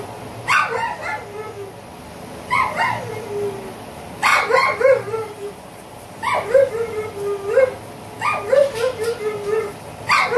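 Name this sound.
dog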